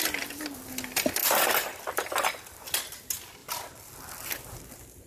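Clicks and clatter of objects being handled, with one loud clatter about a second in and a sharp click near the end. A low hummed tune stepping down in pitch is heard briefly at the start, and humming resumes just at the end.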